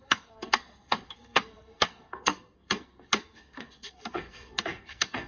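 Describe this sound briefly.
Hand hammer striking wooden boards.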